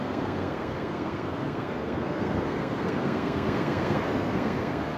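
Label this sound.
sea surf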